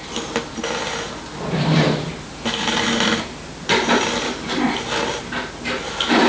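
Small wooden pyramid-shaped game pieces being picked up, moved and set back down on the table, giving a string of light clicks, knocks and scrapes.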